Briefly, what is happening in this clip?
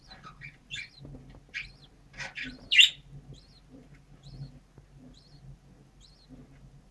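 English budgerigars at a nest box chirping.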